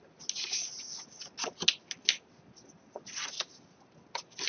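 Sheets of designer series paper being handled and flipped over, giving several short rustles with crisp flicks of the paper edges.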